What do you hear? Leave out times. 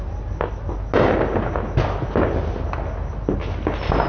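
Fireworks and firecrackers going off at irregular intervals. Sharp bangs with echoing tails, some near and some distant.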